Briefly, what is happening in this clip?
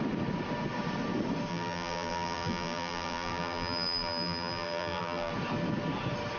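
Class 87 electric locomotive rumbling slowly along the platform to a stand.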